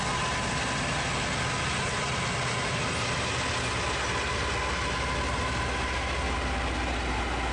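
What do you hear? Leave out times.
Loram rail grinder train's air horn sounds three blasts, long, short and long.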